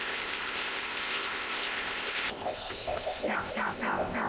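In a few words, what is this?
chicken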